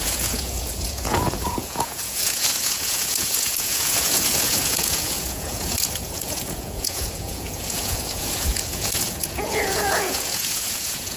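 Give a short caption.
Frost-killed pepper plants being pulled and handled: scattered clicks and rustles of stems, leaves and clumps of root soil, with a few short calls from poultry.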